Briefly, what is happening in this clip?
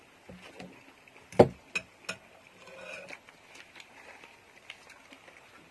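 A person chewing a large beef-tendon meatball (bakso urat), with soft mouth sounds and small scattered clicks.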